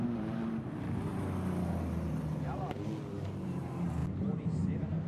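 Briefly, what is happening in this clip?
A field of Six Shooter wingless sprint cars with six-cylinder engines racing on a dirt speedway oval. The engines run continuously, with the pitch rising and falling as cars come past close by and go on around the track.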